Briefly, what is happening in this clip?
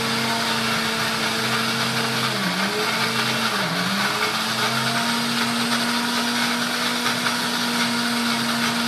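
Countertop blender motor running steadily as it blends pancake batter of oats, banana, egg and yogurt.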